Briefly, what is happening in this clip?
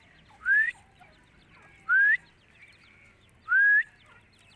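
Grey francolin chicks calling.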